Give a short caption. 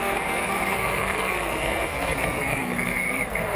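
Supercharged race boat engine running hard, with rushing water and spray.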